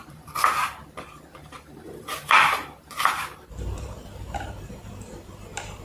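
Kitchen knife chopping a brown onion on a wooden cutting board: a few separate cuts in the first three and a half seconds, the one about two and a half seconds in the loudest. After that come faint small clicks as the cut onion pieces are pulled apart by hand.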